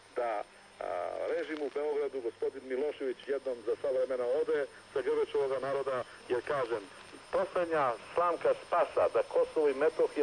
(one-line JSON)
{"title": "Radio under sanctions Belgrade, Serbia", "date": "1999-06-25 20:00:00", "description": "archive recording, from a trip to Belgrade in 1999", "latitude": "44.80", "longitude": "20.49", "altitude": "140", "timezone": "Europe/Belgrade"}